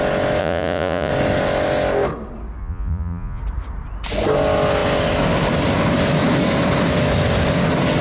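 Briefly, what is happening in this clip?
Bormann Pro BPW 5000 pressure washer running under the trigger, its motor and pump humming steadily with a hissing spray.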